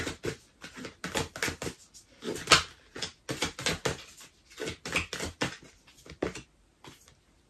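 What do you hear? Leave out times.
Oracle cards being shuffled by hand: a run of quick, irregular slaps and flicks of card against card.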